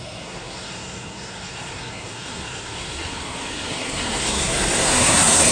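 Business jet with rear-mounted engines passing low overhead on landing approach: jet noise swells from about three and a half seconds in to its loudest at the end, with a high whine that falls in pitch.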